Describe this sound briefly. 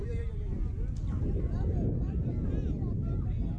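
Wind rumbling on the camera microphone.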